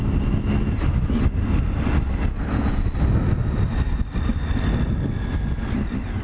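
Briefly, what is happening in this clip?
Motorcycle engine running on the move, with heavy wind rumble on the microphone.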